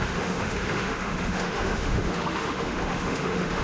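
Steady rush and gurgle of water along the hull of a motor-driven fishing kayak cruising on calm saltwater.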